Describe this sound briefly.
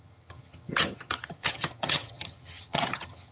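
Handling noise from a Tacamo Blizzard magfed paintball marker.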